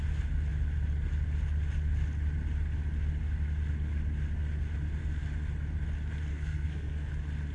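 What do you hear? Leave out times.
Boat motor running at a steady speed: a constant low drone, with wind and water noise on the microphone.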